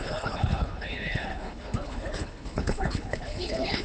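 Voices shouting during a youth football match, broken by several sharp thuds. The loudest thud comes about half a second in.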